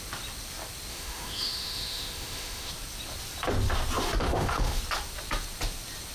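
A burst of knocks and clatter, about a second and a half long and starting about three and a half seconds in, from a Nubian goat kid moving at a plastic feed tub. Earlier, a bird gives one short falling chirp.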